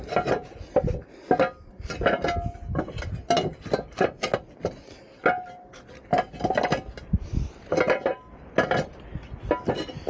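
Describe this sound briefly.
Terracotta canal roof tiles knocking and clinking against one another as they are handled and set back in place: a long irregular run of sharp ceramic clinks, some with a brief ring.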